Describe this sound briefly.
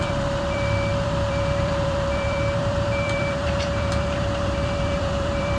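Link-Belt crawler crane's diesel engine running steadily under load, with a whine that shifts pitch a few times as the crane swings a precast concrete bridge girder. Over it a motion warning alarm beeps regularly, a high, even beep repeating throughout.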